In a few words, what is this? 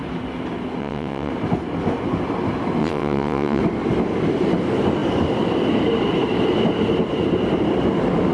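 train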